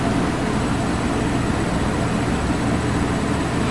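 Steady rumbling background noise with a hiss above it, unchanging throughout.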